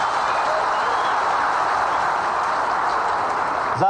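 Audience applause in a hall: many people clapping together in a steady, dense patter.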